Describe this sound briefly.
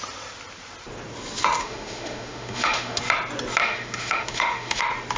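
Chef's knife chopping vegetables on a wooden cutting board.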